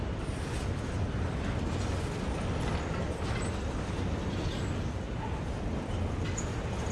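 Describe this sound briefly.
Freight train of containers on flat wagons and covered wagons rolling past close by: a steady rumble and rattle of wheels and wagons, with scattered clicks of wheels over the rail joints.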